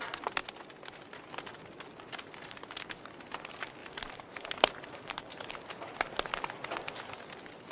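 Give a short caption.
Wood log fire crackling: irregular small pops and snaps from the burning logs over a faint steady hiss.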